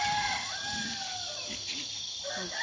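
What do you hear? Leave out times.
Farm animals calling.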